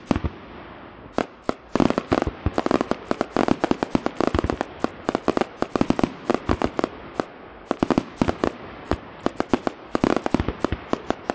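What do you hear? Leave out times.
Aerial fireworks display.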